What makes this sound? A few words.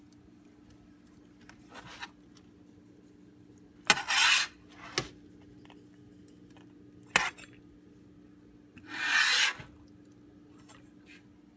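pizza cutter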